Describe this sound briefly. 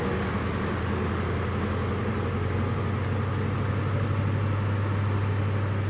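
High Speed Train's Class 43 diesel power car working as the train pulls away from a standstill.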